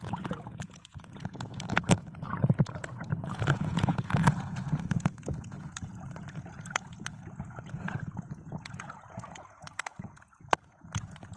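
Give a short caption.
Muffled underwater water noise picked up by a submerged camera: low sloshing and gurgling that swells and fades, with scattered small clicks.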